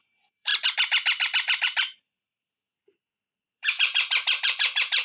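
Indian ringneck parakeet chicks giving rapid, repeated squawking calls, about eight a second, in two runs: a short one about a second in and a longer one from about four seconds in. These are the food-begging calls of hungry chicks being hand-fed.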